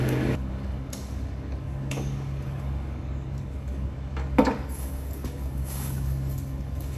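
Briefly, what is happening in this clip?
Portable line boring and bore welding machine at work in a steel pivot bore.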